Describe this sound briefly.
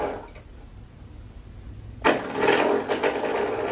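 A metal coil-spring door stopper flicked by a cat's paw, twanging with a buzzing boing several times.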